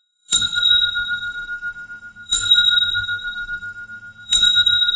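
Countdown timer's end alarm: a bell-like ding struck three times, two seconds apart, each ringing out and fading. It signals that the countdown has reached zero.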